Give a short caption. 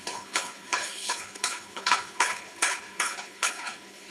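Metal spoon scraping thick rice halwa out of a kadai onto a steel plate.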